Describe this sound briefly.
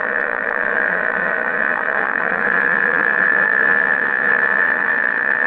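MerCruiser 140 hp 3.0-litre four-cylinder sterndrive running under way, mixed with the rush of the wake.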